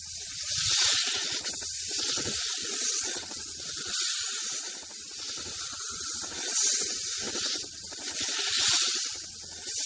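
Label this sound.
snake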